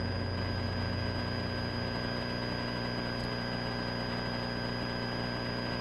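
Light aircraft's piston engine and propeller droning steadily in cruise flight, with a thin steady high tone alongside; the lowest part of the drone eases a little about one and a half seconds in.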